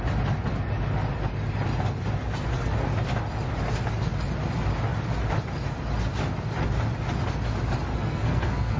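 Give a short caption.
Miniature train rolling along its small-gauge track, heard from on board: a steady low rumble of the cars with faint clicks of the wheels over the rail joints.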